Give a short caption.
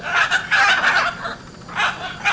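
Hyacinth macaws calling.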